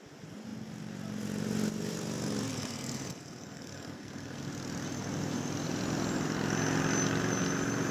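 Road traffic: vehicle engines running and passing, growing louder in the second half.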